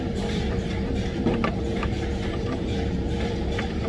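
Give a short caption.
Factory machine hum with a constant tone, over which rubber hoses being laid into a wooden jig knock and clack a few times.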